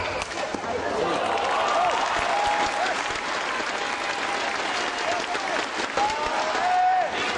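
Arena crowd clapping and shouting after a point in a badminton match, with many voices calling out over continuous applause.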